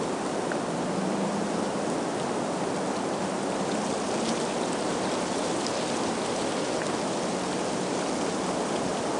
island in the frozen marsh. withered leaves on young oak tree
Lithuania, 25 January 2011, 15:30